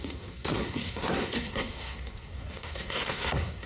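Cardboard shipping box being torn open by hand: packing tape ripping and cardboard flaps crackling. There are sharper rips just under a second in, again shortly after, and once more near the end.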